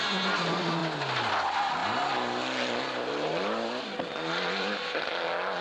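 Mitsubishi Lancer Evolution rally car's turbocharged four-cylinder engine revving hard at full throttle. The pitch falls and rises several times as the car changes gear and lifts and accelerates through corners.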